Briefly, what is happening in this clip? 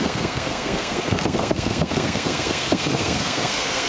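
Rough sea surf breaking and washing up the beach, with strong wind buffeting the microphone in gusts.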